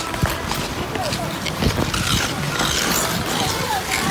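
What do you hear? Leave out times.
Ice skate blades scraping and gliding on ice.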